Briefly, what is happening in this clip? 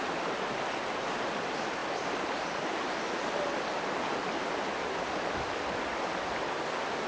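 Steady, even rushing of a mountain river.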